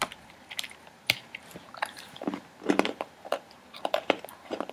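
An Oreo sandwich cookie being bitten into and chewed close to the microphone: a sharp crunch, then small irregular crunches and clicks of chewing.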